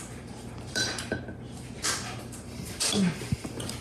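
Metal spoon clinking and scraping against a ceramic mug as cake is scooped out, a sharp clink about once a second.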